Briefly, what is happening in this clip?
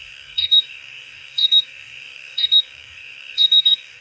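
RAE Systems MultiRAE Pro gas monitor sounding its alarm.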